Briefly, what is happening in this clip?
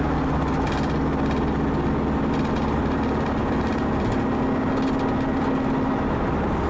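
A vehicle's engine running steadily at highway speed, mixed with constant wind and road noise.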